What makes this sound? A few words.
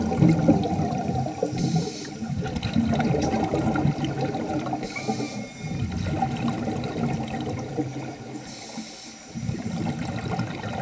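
scuba regulator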